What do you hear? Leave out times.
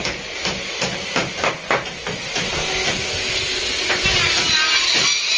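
Hammer blows on wooden framing.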